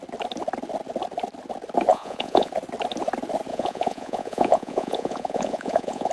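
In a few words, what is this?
boiling liquid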